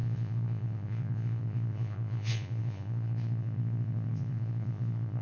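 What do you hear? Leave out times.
Steady low electrical or mechanical hum of kitchen equipment.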